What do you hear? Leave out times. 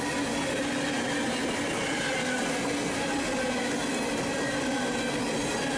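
CSX coal train's hopper cars rolling past close by: steady, loud noise of steel wheels running on rail, unbroken throughout.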